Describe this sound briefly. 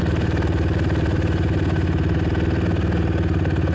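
Yamaha Raptor 700R sport quad's single-cylinder four-stroke engine running at low, steady revs while the quad rolls slowly over a dirt track.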